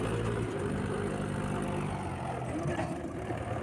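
Mahindra 475 DI tractor's diesel engine running under load as it pulls a trolley heaped with sand through soft sand. There is a sharp click about three seconds in.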